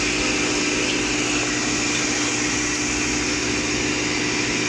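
Napkin tissue paper folding machine running steadily: an even mechanical whir with a constant low hum.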